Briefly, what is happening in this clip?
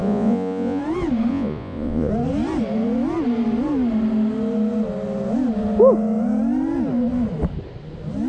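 Quadcopter with iFlight XING2 2306 1755KV brushless motors on 6S, spinning T-Motor T5143S props. It whines, the pitch rising and falling constantly with the throttle.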